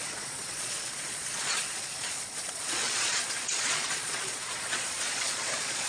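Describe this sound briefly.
Calamansi tree leaves and branches rustling as fruit is picked among them: a steady hiss of leaf noise with a few sharper crackles.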